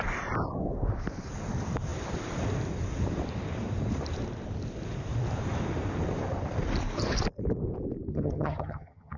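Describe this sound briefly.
Rushing whitewater and splashing against an action camera on a surfboard riding through the foam, with wind buffeting the microphone.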